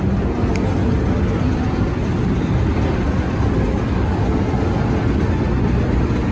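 Steady low rumble and hiss of busy indoor shopping-mall background noise, with one short click just under a second in.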